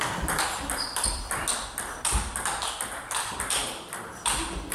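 Table tennis rally: the celluloid ball clicks off the bats and bounces on the table, about three sharp clicks a second, echoing in a sports hall.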